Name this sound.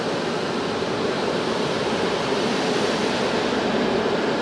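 steam locomotive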